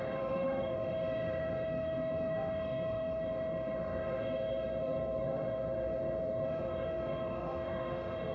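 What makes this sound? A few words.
warning siren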